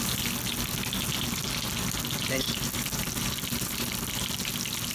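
Hot oil sizzling in a sauté pan on the stove: a steady hiss full of fine crackles.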